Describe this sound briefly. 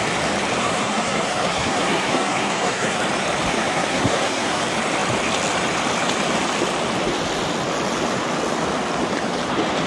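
Steady rush of flowing water, even and unbroken.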